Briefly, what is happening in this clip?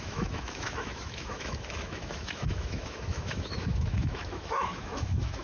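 Footsteps and rustling through grass with handling thumps from a hand-held phone.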